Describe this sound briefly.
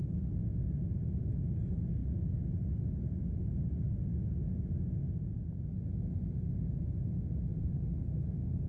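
Cabin noise inside a Boeing 777-300ER during its climb after takeoff: a steady, loud, deep rumble of airflow and the GE90 turbofan engines, heard from a window seat.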